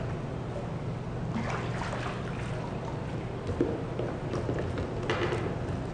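A hooked crucian carp splashing at the surface of an indoor fishing pond as it is drawn in and netted. There are splashes about two seconds in and again about five seconds in, over a steady low hum.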